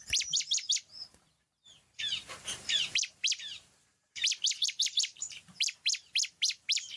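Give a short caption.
Bar-winged prinia (ciblek) singing loudly.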